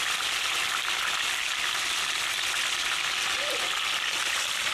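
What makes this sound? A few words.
frying food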